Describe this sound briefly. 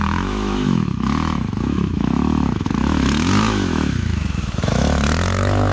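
Husqvarna 450 supermoto's single-cylinder four-stroke engine under way on loose dirt, revs rising and falling repeatedly.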